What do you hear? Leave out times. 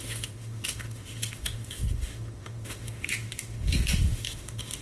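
Small oyster shells being shucked by hand: scattered clicks, scrapes and cracks as a knife works at the shells, mixed with the crinkle of a plastic bin liner. A steady low hum runs underneath.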